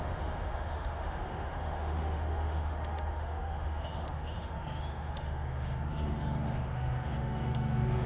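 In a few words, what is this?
engine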